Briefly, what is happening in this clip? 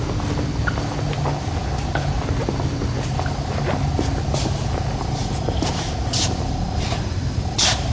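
Steady low hum of a large hangar's room tone, with scattered faint ticks and a soft shuffle of movement.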